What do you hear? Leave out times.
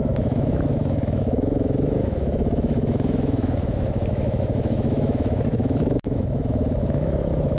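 KTM 690 Enduro R's single-cylinder four-stroke engine, breathing through a Wings exhaust with a large dB killer, running continuously and revving up and down as the bike is ridden along a trail.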